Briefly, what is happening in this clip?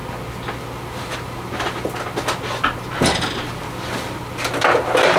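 Things being handled and moved about on a desk: scattered light knocks, clicks and rustles.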